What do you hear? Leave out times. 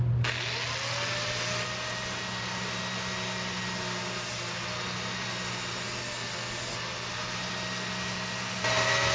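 Electric angle grinder with a flap disc grinding metal down to fit.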